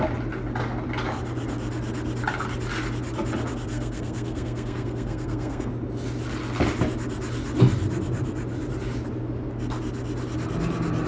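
Felt-tip marker rubbing back and forth on paper, coloring in an area with faint, scratchy strokes.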